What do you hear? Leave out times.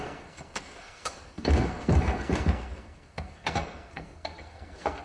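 Metal clanks and knocks of a stainless steel tube and a bench vise being worked by hand as the leg is bent back straight.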